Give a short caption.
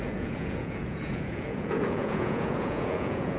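Indian Railways freight train of open wagons rolling past close by.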